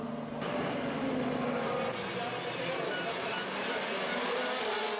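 A pack of touring cars racing past with several engines revving at once, their pitches rising and falling as they change gear. It starts suddenly about half a second in, replacing a steadier, lower engine drone, and grows louder near the end.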